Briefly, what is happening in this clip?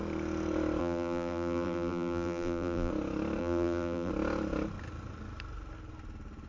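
2005 Honda 400EX ATV's single-cylinder four-stroke engine running under throttle along a dirt trail.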